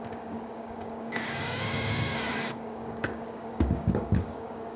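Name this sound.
drill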